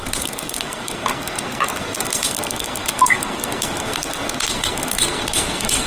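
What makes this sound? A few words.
campfire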